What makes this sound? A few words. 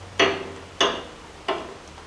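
ratchet wrench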